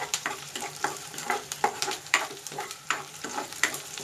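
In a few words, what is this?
frying onions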